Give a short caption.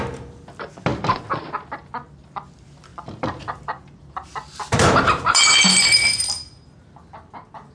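Dishwashing at a kitchen sink, with running water and clinking dishes.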